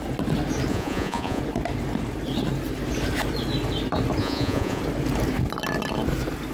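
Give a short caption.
Scattered clicks and knocks from handling close to a phone that has been set down, over a steady low hum.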